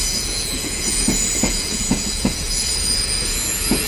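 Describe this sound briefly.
A South Western Railway Class 450 Desiro electric multiple unit running past along the platform, its wheels knocking over rail joints in quick groups, with thin high squealing tones over the top.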